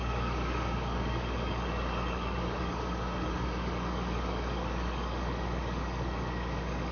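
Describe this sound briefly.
Truck-mounted concrete boom pump's diesel engine and hydraulics running steadily as the boom is moved by remote control.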